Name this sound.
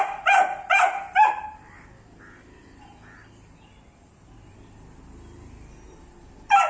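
dog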